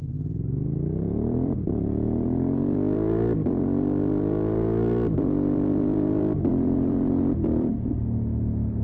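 Honda Transalp XL750's 755 cc parallel-twin engine through a MIVV exhaust with its dB-killer removed, accelerating hard: the pitch climbs in steps, with a brief sharp cut at each quickshifter upshift, five in all. Just after the last shift the throttle closes and the note drops to a steadier, lower run.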